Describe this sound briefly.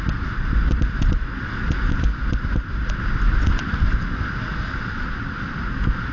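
Mountain bike ridden fast along a dirt forest trail: a continuous rumble of wind on the microphone and tyres on the ground, with frequent short knocks and clatters as the bike rattles over bumps.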